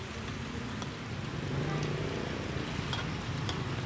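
Street-stall ambience: a steady hiss of deep-fat frying mixed with road traffic going by.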